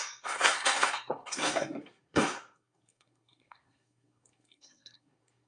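Metal cutlery rattling and clinking in a kitchen drawer as a fork is taken out: several noisy clattering rattles in the first three seconds, then only a few faint clicks.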